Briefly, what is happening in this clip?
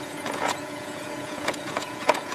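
Kitchen knife slicing bitter gourd thinly on a cutting board.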